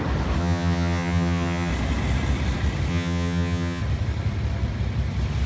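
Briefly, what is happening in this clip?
Diesel-electric locomotive 4490 and its heritage carriages passing slowly on the rails.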